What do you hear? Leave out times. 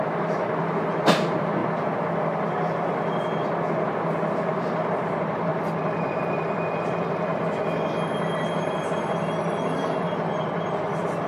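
Diesel engine of a KiHa 200 railcar running with a steady drone, heard from the cabin seat directly above the engine.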